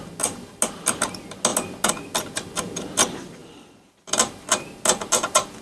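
Dental pick scraping and picking latex paint off a painted-over brass hinge to expose the brass screw heads: an irregular run of small scratchy clicks, with a brief pause before the last two seconds.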